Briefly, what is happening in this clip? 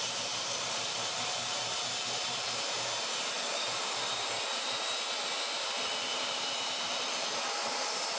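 DeWalt jobsite table saw running and ripping a long 2x10 board lengthwise. The sound is steady and loud.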